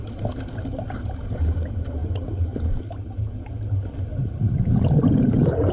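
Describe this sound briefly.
Scuba diver breathing through a regulator underwater: a few short hissing inhales, with the low rumble and gurgle of exhaled bubbles between them.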